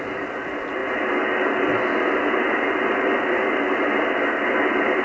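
Radio receiver's speaker hissing with band noise while tuned across the 27 MHz CB band in lower sideband: a steady hiss held within the narrow voice range of the sideband filter, growing louder about a second in, with no clear voice coming through.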